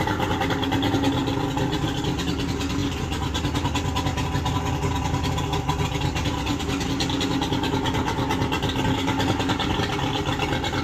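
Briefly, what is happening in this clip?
Mercury 200 2.5L two-stroke V6 outboard running steadily at a fast idle.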